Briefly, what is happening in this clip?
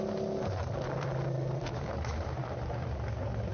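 Hyosung GV650's V-twin engine, through its new aftermarket exhaust, running under way.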